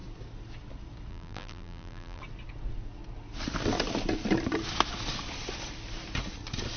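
Plastic trash bags rustling and being shoved around inside a steel dumpster, with a few knocks; the rustling gets busier about halfway through.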